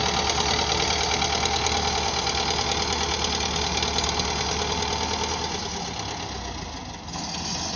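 Belarus 510 tractor's four-cylinder diesel engine running steadily as the tractor works soil with its blade. The sound dips briefly near the end, then comes back with a few uneven knocks.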